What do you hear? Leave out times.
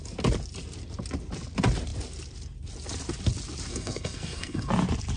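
Rustling and crinkling of blankets and reflective bubble-foil window shades being handled and pulled down inside a car.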